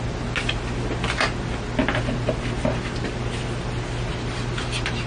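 A few light clicks and taps of tarot cards being handled and moved to the next card, over a steady low hum.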